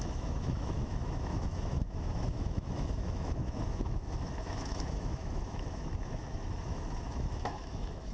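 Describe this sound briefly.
Mountain bike rolling down a dirt singletrack trail: steady tyre noise on the dirt and short rattles and knocks of the bike over bumps, under heavy wind buffeting on the microphone.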